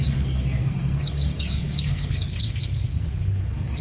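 Small birds chirping, with scattered short high calls and a quick run of about eight evenly spaced high notes around two to three seconds in, over a low steady rumble.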